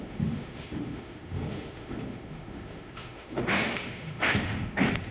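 Footsteps scuffing on a concrete tunnel floor, faint at first, with a few louder scuffs about three and a half and four and a half seconds in.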